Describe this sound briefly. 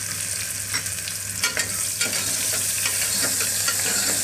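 Chopped onions sizzling in hot sesame oil in an aluminium pressure cooker, a steady high hiss, with scattered clinks and scrapes as a spoon stirs them against the pot.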